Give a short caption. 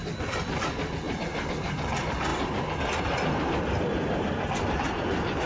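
Steam train passing at close range: C17 974, a 4-8-0 steam locomotive, and its wooden carriages.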